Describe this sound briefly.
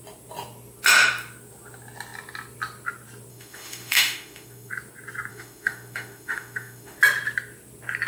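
Ring-pull lid of a small tin can being levered open with a kitchen knife.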